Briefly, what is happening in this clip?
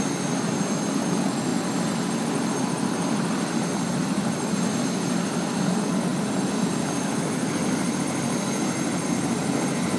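Light turbine helicopter running on the ground with its rotor turning.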